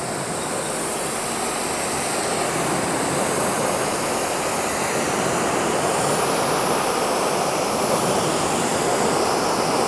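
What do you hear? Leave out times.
Pressure washer jet spraying water onto a car wheel and bodywork, a steady hiss that cuts off suddenly.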